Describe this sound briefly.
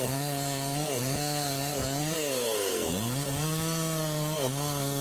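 New West 628 two-stroke chainsaw cutting through sengon wood at full throttle.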